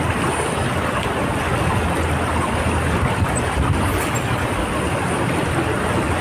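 Steady rush of a river flowing over a stony bed.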